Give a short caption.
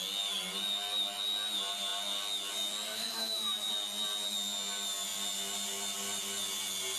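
Hand-held grinder running on a car body panel.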